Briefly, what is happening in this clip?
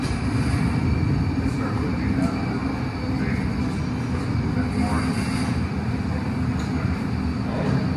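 Glassblowing furnace and glory hole running with a steady low rumble, and a few faint clinks of metal tools.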